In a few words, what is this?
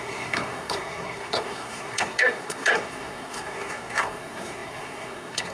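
ratchet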